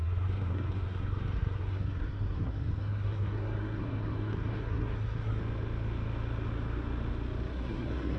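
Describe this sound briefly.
KTM 390 Duke's single-cylinder engine running at low revs, a steady low note, as the motorcycle rides slowly and gathers speed gently.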